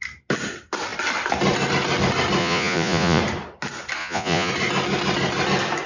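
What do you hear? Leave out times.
HPA-powered foam dart blaster (Spectre Supercore pneumatic cylinder driven by an electropneumatic solenoid) firing darts in rapid strings of shots.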